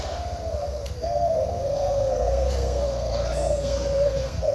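Many caged Klantan-line spotted doves (derkuku) cooing at once. Their calls overlap into an unbroken chorus of wavering coos.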